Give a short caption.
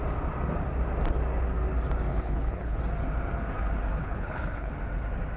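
Car driving along, a steady low rumble of engine and tyre noise.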